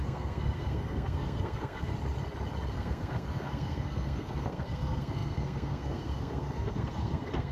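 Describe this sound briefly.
Deep, steady drone of a river passenger launch's engine, with a rush of water and wind noise over it.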